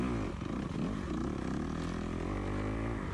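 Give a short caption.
Dirt bike engine revving up and down as it is ridden along a woodland trail, the pitch rising and falling with the throttle.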